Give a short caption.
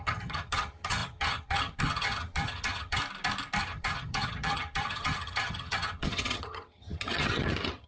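Cistern-to-pan bolts on a close-coupled toilet being undone by hand: scattered clinks and scrapes.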